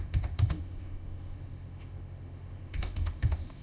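Computer keyboard keys clicking as a command is typed: a quick run of keystrokes, a pause of about two seconds, then another short run, over a faint steady low hum.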